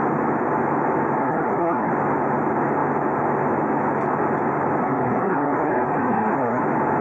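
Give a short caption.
Steady cabin noise inside an Airbus A320 in flight: the jet engine and rushing airflow heard as an even hiss with a low hum under it.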